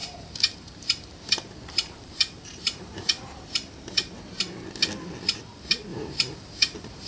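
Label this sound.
turn signal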